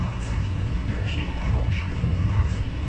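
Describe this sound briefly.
Inside an MLR electric multiple unit train running between stations: a steady low rumble of the car under way, with faint voices over it.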